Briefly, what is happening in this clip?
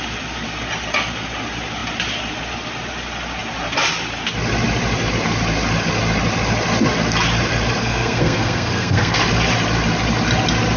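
Diesel engines of a Komatsu mini excavator and a dump truck running while the excavator loads soil into the truck bed, with occasional sharp knocks.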